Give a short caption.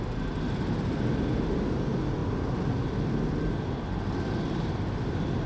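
Go-karts running laps on an indoor track, heard from on board: a steady, continuous drive and tyre noise with other karts close by.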